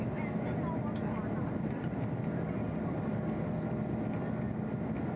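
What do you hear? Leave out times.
Cabin noise inside an Airbus A330-243 climbing after takeoff: its Rolls-Royce Trent 700 turbofan engines and the rushing airflow make a steady drone with a low hum throughout.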